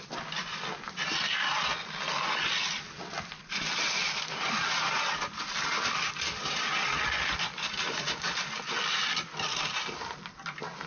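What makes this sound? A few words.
gravel raking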